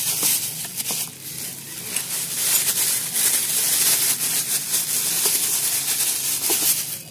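Clear plastic wrapping crinkling and rustling as the aluminium brush-cutter shaft inside it is handled, a dense crackle that comes and goes and eases off near the end.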